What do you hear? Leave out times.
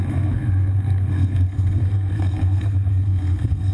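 Steady low rumble of wind and road vibration on a seat-mounted GoPro Hero 2 on a moving bicycle, mixed with the noise of city traffic, with buses and cars passing close by.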